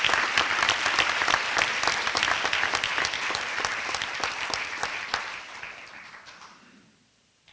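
Audience applauding. The clapping thins out and dies away about six and a half seconds in, and a single click follows near the end.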